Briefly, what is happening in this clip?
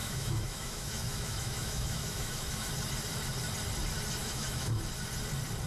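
Boeing 737NG flight deck while taxiing after landing: a steady low rumble of the engines at idle and the aircraft rolling.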